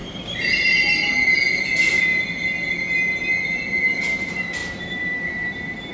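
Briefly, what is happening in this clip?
Class 345 Elizabeth line electric train running into a platform: rumble with a steady high whine.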